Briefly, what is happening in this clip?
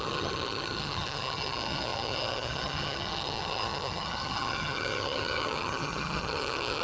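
Hand-made live-steam single-cylinder model speed boat running, a steady high buzz with many overtones whose pitch wavers as it moves.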